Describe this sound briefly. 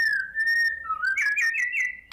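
Male white-rumped shama singing.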